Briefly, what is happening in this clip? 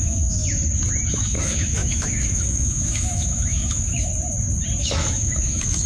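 Birds chirping and calling over a steady high-pitched insect drone, with a few light splashes and drips as a wet gillnet is pulled hand over hand out of the water into a wooden canoe.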